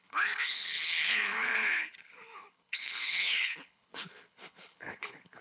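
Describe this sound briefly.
Baby vocalising.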